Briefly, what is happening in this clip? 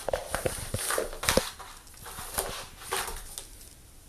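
Cat clawing and rubbing against a corrugated cardboard scratcher.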